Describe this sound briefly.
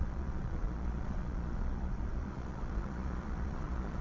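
Steady low road noise of a car being driven: engine and tyres on the road.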